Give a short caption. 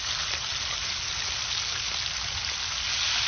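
Small whole fish frying in hot oil in a steel wok.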